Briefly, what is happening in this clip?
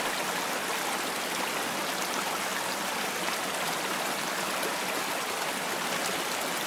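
Small mountain creek flowing over rocks and little cascades: a steady splashing rush of water with no change.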